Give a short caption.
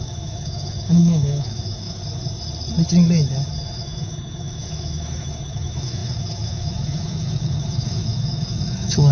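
Insects calling: one steady high-pitched whine, with a softer pulsing trill below it.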